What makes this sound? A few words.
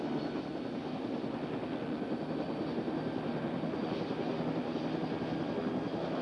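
helicopter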